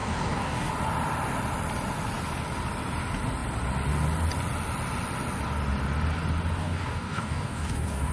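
Yellow self-propelled rail car running along the track, a steady low rumble throughout.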